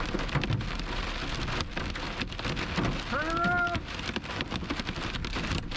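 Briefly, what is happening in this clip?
Heavy rain pelting a vehicle's windshield and roof, heard from inside the cab as a dense patter over a steady low rumble.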